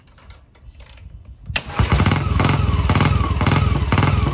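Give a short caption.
Cold start of a custom 611cc BSA Gold Star single-cylinder motorcycle engine: it is kicked over with loud knocks that fail to fire.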